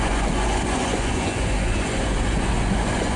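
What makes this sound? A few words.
train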